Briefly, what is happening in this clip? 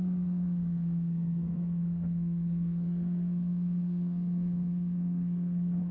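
Jet boat engine running steadily under way.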